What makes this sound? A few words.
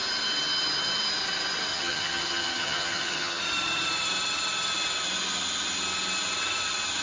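power drill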